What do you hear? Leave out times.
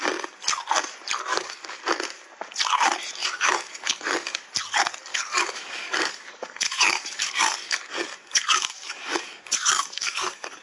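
Hard frozen cola ice bars coated in matcha powder being bitten and chewed: a dense, continuous run of sharp, brittle crunches.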